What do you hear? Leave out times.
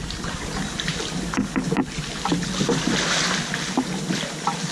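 Kayak paddling: paddle strokes splashing in the water.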